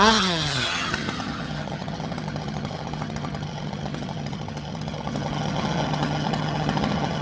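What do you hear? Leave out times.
Husqvarna 560XP two-stroke chainsaw at full throttle cutting through a conifer trunk, its pitch dipping repeatedly as the chain loads in the wood.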